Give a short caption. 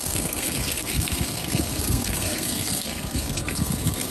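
Water running steadily from a faucet and splashing over fish being rinsed by hand at a fish-cleaning sink.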